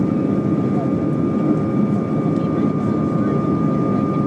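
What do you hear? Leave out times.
Airliner cabin noise in flight: a steady, even rush of engines and airflow.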